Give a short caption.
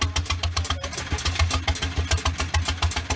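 Rat rod motorcycle's open-piped engine running with a rapid, even train of exhaust pulses.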